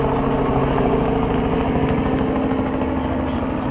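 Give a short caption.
An engine running steadily and fairly loud.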